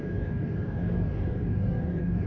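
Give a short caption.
Loud, steady rumbling noise.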